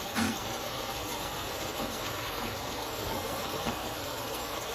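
Flank steak strips with garlic and ginger sizzling in a hot wok, a steady loud hiss, as a wooden spoon stirs them, with a brief knock of the spoon about half a second in.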